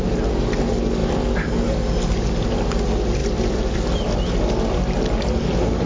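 Motorboat engine running steadily, a low even drone.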